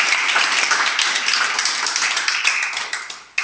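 Applause from a small group of people clapping, dying away near the end.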